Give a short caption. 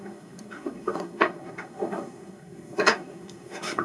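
Brown paper bag crinkling and rustling in short, irregular bursts as a kitten climbs in and moves around inside it.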